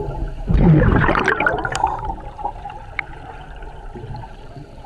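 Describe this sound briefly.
Scuba regulator breathing heard underwater.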